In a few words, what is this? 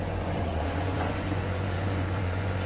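excavator engine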